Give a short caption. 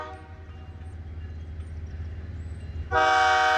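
Diesel locomotive air horn sounding the grade-crossing signal: the tail of one long blast.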